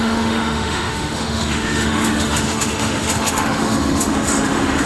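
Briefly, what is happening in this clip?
Outdoor background: a steady low hum with scattered short high chirps and a few faint clicks.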